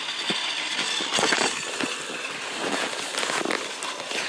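Plastic toy trains and track being handled: scattered clicks and knocks, a louder clatter about one and a half seconds in, over a steady hiss.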